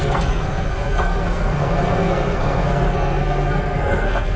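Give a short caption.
Kubota SVL95-2s compact track loader running and travelling, heard from inside the cab.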